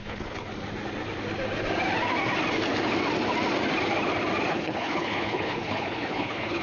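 1/8-scale RC crawler driving over loose dirt: electric motor and gear whine mixed with tyres crunching on gravel, growing louder about two seconds in and easing off slightly near the end.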